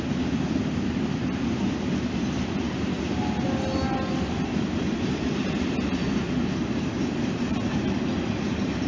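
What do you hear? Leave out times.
Freight cars rolling past on the rails: a steady low rumble of wheels and couplings.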